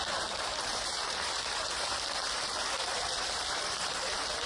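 Audience applauding steadily after a sung punchline.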